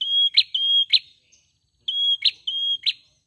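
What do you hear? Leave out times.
A tailorbird (prenjak) calling with sharp, high, short notes.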